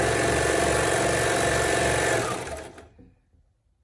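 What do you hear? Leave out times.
Baby Lock Imagine serger running steadily as it stitches a seam.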